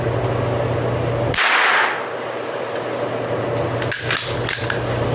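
A single .22 LR shot from a Ruger Precision Rimfire bolt-action rifle, with a short echo, a little under one and a half seconds in. About two and a half seconds later comes a quick run of four sharp metallic clicks as the bolt is worked for the next round, over a low steady hum.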